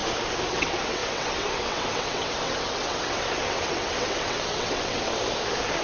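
Steady rush of water running through the tanks of a recirculating fish-hatchery system, with a small tick a little under a second in.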